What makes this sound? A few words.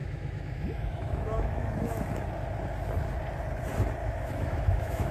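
engine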